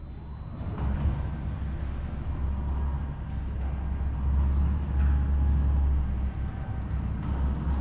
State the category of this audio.
Sound effects > Other